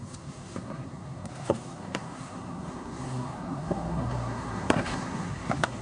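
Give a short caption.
Sharp plastic clicks and snaps, a dozen or so at uneven intervals, as push-in plastic retainer plugs are pried out of an engine-bay plastic cover with a plastic trim removal tool.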